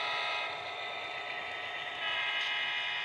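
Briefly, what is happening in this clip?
HO scale Union Pacific SD70ACe model locomotive sounding its horn in several blasts, two short.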